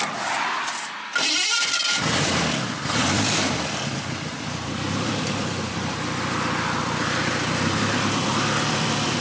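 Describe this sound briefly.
Brasier veteran racing car's engine running, with uneven bursts of revving.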